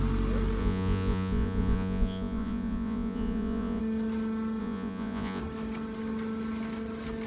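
Hydraulic scrap-metal baler running with a steady motor-and-pump hum while its ram pushes a compressed bale of scrap sheet metal out of the discharge door. A heavier low rumble fades about two and a half seconds in, and a few short metallic knocks follow.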